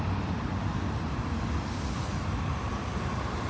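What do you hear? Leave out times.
A light rail train passing close by, its wheels and motors running with a faint high steady whine.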